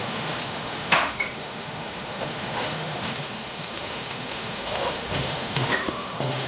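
Onions, chillies and ground spices sizzling in hot oil in a stainless honeycomb-surfaced wok, while a spatula stirs and scrapes through them with scattered clicks and knocks against the pan. The sharpest knock comes about a second in.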